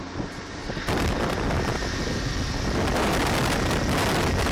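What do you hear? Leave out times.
Heavy wind rush over a phone microphone carried on a moving vehicle, with road and traffic noise underneath.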